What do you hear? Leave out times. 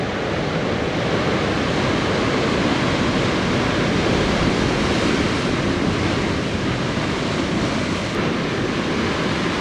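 Sea surf washing against rocks, with wind buffeting the microphone.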